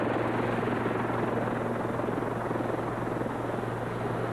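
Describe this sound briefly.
Helicopter on a rig's helideck: steady rotor and turbine noise with a thin high whine, as it hovers just above the deck.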